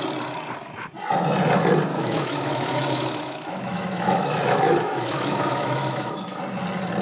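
Tiger roaring: long, loud roars that break off once about a second in, then carry on.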